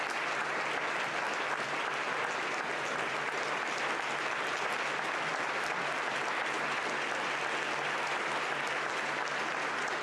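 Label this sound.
audience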